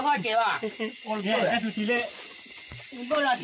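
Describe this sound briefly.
Mostly people talking in short phrases with brief pauses.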